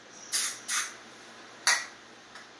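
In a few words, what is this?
motorcycle tools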